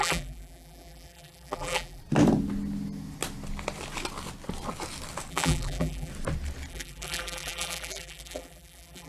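Clear plastic shrink wrap being torn and pulled off a sealed trading-card hobby box, in several short rips with a longer tearing stretch near the end. Two louder knocks of the cardboard box being handled come about two and five seconds in.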